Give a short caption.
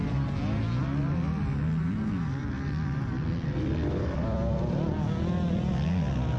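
Several motocross bike engines revving and passing close by, their pitches rising and falling and overlapping.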